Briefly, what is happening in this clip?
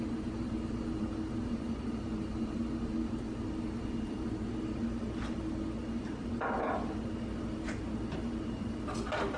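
A steady low hum from a kitchen appliance or fan runs throughout.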